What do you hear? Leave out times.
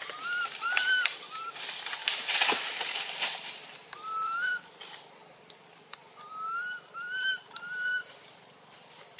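Birds chirping: short rising chirps in twos and threes.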